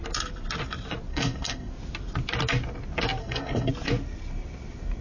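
Handling noises as a plywood mounting plate is worked up off metal threaded rods: a series of sharp wood-and-metal knocks and clicks, about six in all, the loudest about two and a half seconds in.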